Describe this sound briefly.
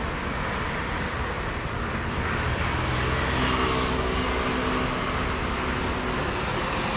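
Street traffic of cars and motor scooters: a steady rumble of engines and tyres.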